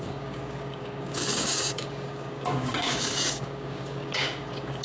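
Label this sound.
noodle slurping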